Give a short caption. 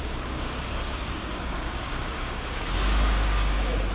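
Road traffic on a town street.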